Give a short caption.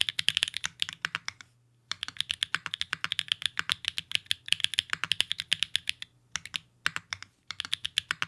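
Typing on an F1-8X mechanical keyboard with Everglide Dark Jade Black switches, an aluminium plate and GMK Rudy keycaps, the board resting on a stack of six to nine desk mats. The keystrokes come rapidly in bursts separated by short pauses.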